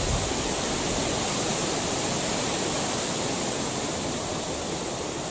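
Steady, even rushing outdoor noise in a forest, with a low rumble of wind on the microphone that dies away within the first half-second.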